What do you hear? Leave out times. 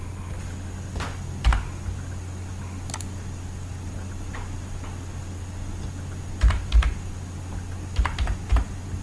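Computer keyboard keys typed in short bursts of a few keystrokes with pauses between, as numbers are keyed in. A steady low hum runs underneath.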